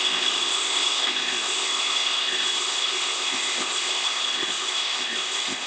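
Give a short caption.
Electric hand mixer running at a steady speed, its twin beaters whipping instant coffee, sugar and hot water into dalgona foam: a continuous motor whine with a steady high tone.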